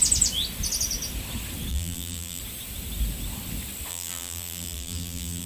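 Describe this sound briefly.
Countryside ambience.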